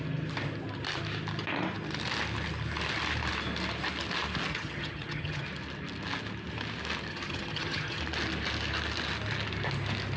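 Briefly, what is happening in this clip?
Black plastic mailer bag crinkling and rustling as it is cut open with a knife and pulled apart by hand.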